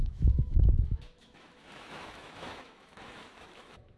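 Handheld camera being moved about: a burst of loud, deep thumps on the microphone for about the first second, then a rustling hiss.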